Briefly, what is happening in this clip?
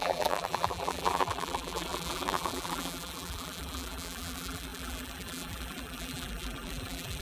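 Coca-Cola poured from a can into a tall glass.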